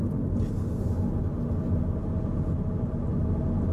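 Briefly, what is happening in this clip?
Car driving on a road, heard from inside the cabin: a steady low engine and tyre rumble.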